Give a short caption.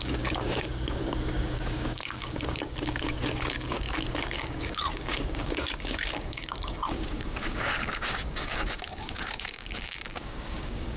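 Close-miked eating of cheesy corn: irregular wet chewing, biting and soft crunching of cheese and corn kernels.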